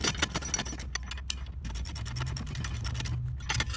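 Socket ratchet clicking in quick runs as it tightens a nut onto a bolt of the steel wheel hoe frame, with short pauses between strokes.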